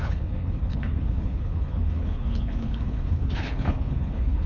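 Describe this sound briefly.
Steady engine rumble under repeated clanks, knocks and rattles of scrap metal.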